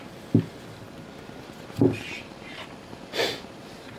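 Handling noises as a 140 mm PC case fan and its cable are moved and set down on a cloth-covered table: a soft knock about half a second in, a sharper knock about two seconds in, then a brief hiss-like noise. The fan is not yet running.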